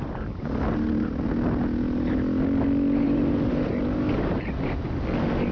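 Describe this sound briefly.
Husqvarna dirt bike engine running under way, its pitch rising and falling as the throttle is worked, with a few brief drops where the throttle is rolled off.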